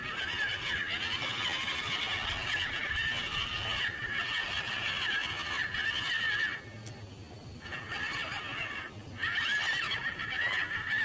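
Electric motor and gearbox of a small RC Unimog crawler truck whining under load as it climbs over rock and dirt, the pitch wavering with throttle. It eases off twice past the middle, then picks up again loudest just after.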